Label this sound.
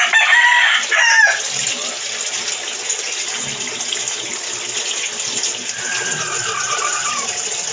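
rooster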